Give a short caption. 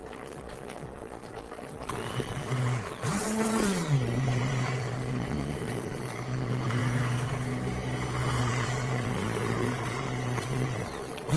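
Hand-held immersion (stick) blender running in a pot of cooked lentil soup, puréeing it into a cream: a steady motor hum that changes a little as it works through the soup.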